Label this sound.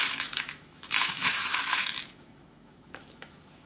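beads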